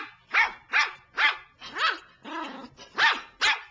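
Small long-haired dog barking over and over in short, sharp, high barks, about two a second.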